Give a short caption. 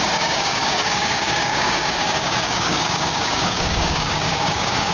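O-gauge toy electric trains running on three-rail tubular steel track: a steady whir of their motors and rumble of wheels on the rails.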